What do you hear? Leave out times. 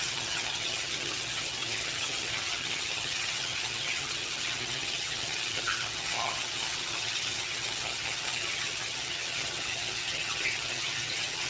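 Steady rush of water pouring and splashing into a fish pond, as from a filter return pipe, with a low steady hum underneath.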